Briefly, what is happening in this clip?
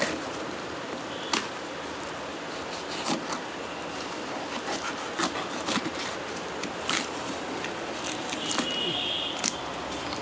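Cardboard shipping box and its packing tape being torn open by hand: irregular sharp rips and crackles over a steady background hiss.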